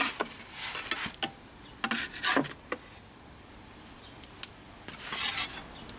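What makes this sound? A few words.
bread peel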